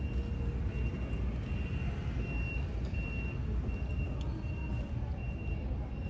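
Electric airport passenger cart's warning beeper: a single high beep repeating about one and a half times a second, over a steady low rumble of the terminal hall.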